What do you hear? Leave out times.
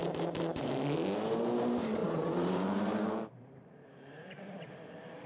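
Rally car engine at full throttle on a gravel stage, its revs rising and falling through the gears, with a spray of gravel noise.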